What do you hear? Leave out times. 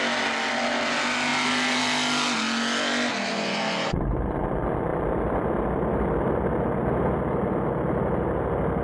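Vintage cab-forward pickup wheelstander's drag-race engine at full throttle as it pulls a wheelstand down the strip.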